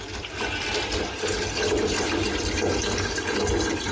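Water being poured into a cooking pot over a layer of rice, a steady splashing that grows a little louder about one and a half seconds in.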